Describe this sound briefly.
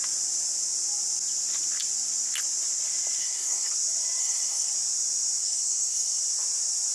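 Insects chirring in a steady, high-pitched chorus.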